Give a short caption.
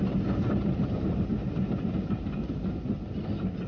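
Maunsell U-class steam locomotive hauling a train of coaches past at speed.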